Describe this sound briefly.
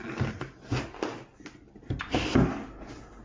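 Cardboard packaging being handled and opened on a wooden table: irregular knocks, scrapes and rustles of the box and its cardboard insert, with a few sharper knocks among them.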